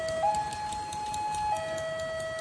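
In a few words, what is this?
crossing alarm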